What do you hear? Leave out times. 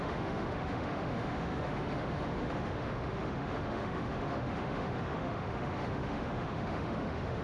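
Honda Shadow V-twin cruiser motorcycle riding along at steady speed: a loud, continuous rush of engine, wind and road noise, with a faint high whine that comes and goes.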